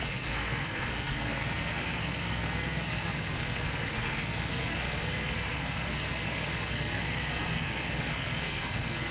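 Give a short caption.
Scania R-series 480 hp truck's six-cylinder diesel engine idling steadily at close range.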